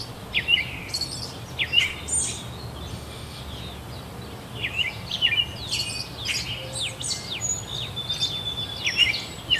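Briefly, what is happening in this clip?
Small birds chirping and twittering in repeated flurries of short, quick calls, over a faint steady low hum.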